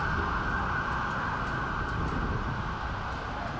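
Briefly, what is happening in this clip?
City street traffic.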